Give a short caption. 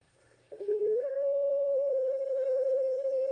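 Puter pelung (ringneck dove) giving its long coo.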